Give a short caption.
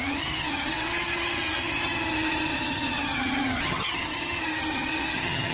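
GEPRC CineLog35 cinewhoop's brushless motors whining as it flies indoors.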